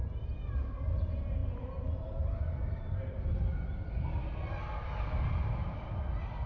OŠ Frana Erjavca, Nova Gorica, Slovenija - OŠ Frana Erjavca
An outside recording of kids playing inside the gym.
Nova Gorica, Slovenia, 7 June 2017